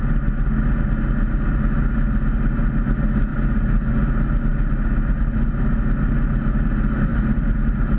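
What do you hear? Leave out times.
Ford Mustang cruising at steady highway speed, heard from inside the cabin: a constant engine drone mixed with tyre and road noise.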